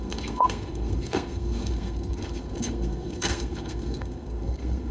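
Hands folding and pressing thin yufka dough sheets on a countertop: soft crinkling and rustling, with a sharp tap about half a second in and a louder rustle a little past three seconds. A faint steady hum runs underneath.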